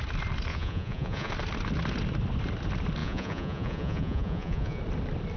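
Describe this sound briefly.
Wind buffeting the microphone of a camera on a moving bicycle: a steady, heavy low rumble, with road noise and a few brief clicks.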